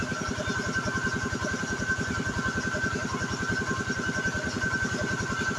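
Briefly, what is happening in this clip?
Piston air compressor running steadily with a rapid, even chug and a steady whine over it, supplying air through a hose to inflate a tubeless car tyre.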